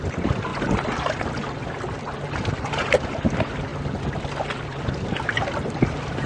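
Small boat on choppy water: a steady low engine hum under wind and water noise, with scattered small knocks and clicks from the boat and the fishing gear.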